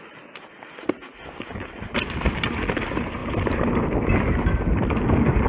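Mountain bike riding down a trail: a few sharp clicks and knocks, then wind buffeting the microphone and tyres rolling and rattling over the ground, building up about one and a half seconds in as speed picks up.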